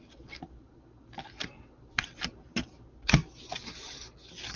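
Baseball trading cards being flipped through by hand: faint, irregular flicks and slides of card stock against card stock, coming more often in the second half.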